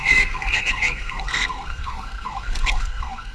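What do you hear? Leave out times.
Emergency vehicle siren sounding continuously in a fast yelp, its pitch sweeping up and down over and over.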